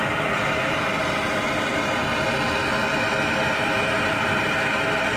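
Handheld gas blowtorch burning with a steady hiss as its flame is held on the metal housing of a car subframe bushing.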